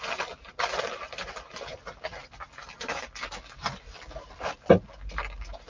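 Irregular rustling and crinkling of a shipping package being handled, with small clicks mixed in.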